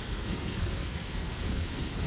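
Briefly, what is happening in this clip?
A wild animal calls in two series of four short, harsh calls.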